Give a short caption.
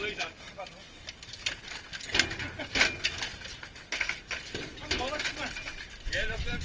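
Broken wooden slats and debris clattering and rustling in a metal skip as terriers and men dig through the pile, with scattered sharp knocks and clinks.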